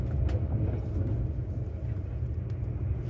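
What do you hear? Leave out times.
Passenger train running at speed, heard inside the carriage: a steady low rumble.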